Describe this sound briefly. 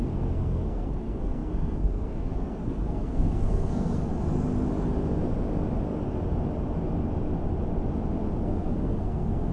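A car driving on city streets: a low, steady rumble of engine and road noise.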